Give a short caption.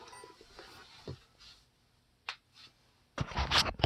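Handling noise from a phone being picked up and moved.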